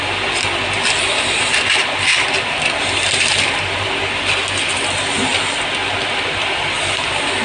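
Liquid simmering in a pan around a block of instant noodles: a steady hiss with scattered crackles and pops, thickest about one and a half to three and a half seconds in.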